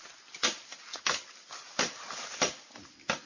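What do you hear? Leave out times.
Machete chopping through a green bamboo stem.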